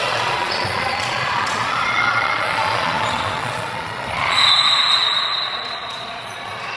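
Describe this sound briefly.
Basketball dribbling and bouncing on a gym court amid spectators' chatter and shouts.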